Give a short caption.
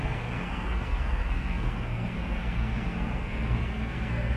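Town-centre street ambience: a steady hum of road traffic.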